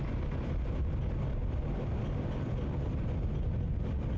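Small 0-4-0 diesel shunting locomotive's engine running close by, a steady low rumble.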